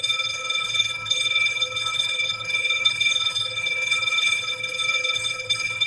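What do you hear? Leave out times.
Electric burglar alarm bell ringing without a break, its metal gong giving several high pitches at once with a rapid, even rattle.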